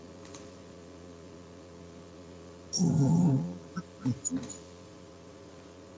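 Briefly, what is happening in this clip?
Steady electrical hum made of several even tones.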